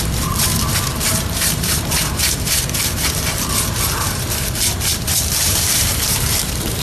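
Tint brush stroked again and again through wet goat hair thick with black dye paste: a quick, irregular series of soft scratchy swishes.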